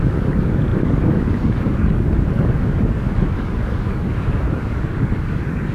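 Steady low rumble of a Delta IV Heavy rocket in powered ascent, heard through an onboard microphone, with all three first-stage boosters of RS-68A engines still firing.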